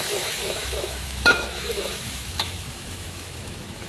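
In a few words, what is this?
frying food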